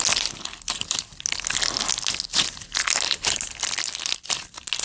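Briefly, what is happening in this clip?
Clear slime packed with pink plastic pearl beads being squeezed and kneaded by hand, making dense crackling, clicking and crinkling noises in repeated squeezes.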